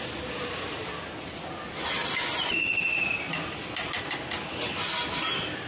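A steel spoon tapping and clicking against a steel mixer-grinder jar while chilli and turmeric powder are spooned in, several sharp taps in the second half over a faint hiss. A brief thin high squeak is heard about three seconds in.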